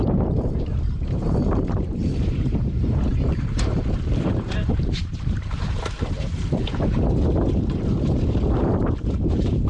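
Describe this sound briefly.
Steady, loud wind rumble on the microphone, with a few short sharp clicks scattered through it.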